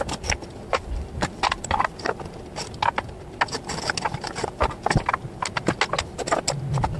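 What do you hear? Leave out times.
Wooden jigsaw puzzle pieces clicking and tapping as they are picked up, shuffled and set down on a cork board: many quick, irregular light clicks.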